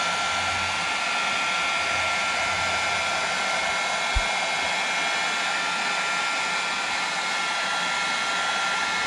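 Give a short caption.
Heat gun blowing steadily, with a constant high whine over the rush of air, softening a plastic milk jug for molding.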